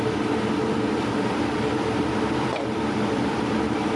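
Steady mechanical hum of kitchen ventilation or a similar fan-driven machine, with one sharp click a little past halfway.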